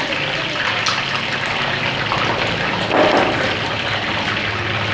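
Parboiled chicken wings deep-frying in hot oil: a steady bubbling sizzle, with one brief louder burst about three seconds in.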